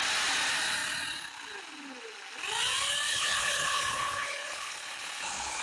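Handheld corded electric drill boring a hole through a wooden branch. The motor runs loudly, slows about one and a half seconds in as the bit bites into the wood, and whines back up to speed about a second later.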